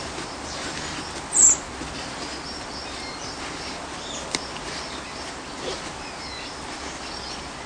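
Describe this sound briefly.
Irish Wolfhound puppy digging in garden soil, its front paws scraping and scattering dirt, with a few sharp ticks.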